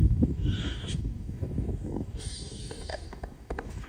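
Low wind rumble on the microphone with faint rustling and light ticks, fading away over a few seconds.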